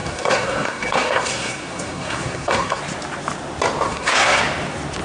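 Tennis ball in a rally on a hard court: sharp racket hits and ball bounces, roughly a second apart. Near the end comes a longer noisy burst that fades over about half a second.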